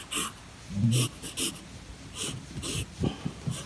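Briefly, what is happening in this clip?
Graphite pencil scratching on sketchbook paper: a run of short, quick, irregular strokes as small twigs are sketched onto a branch.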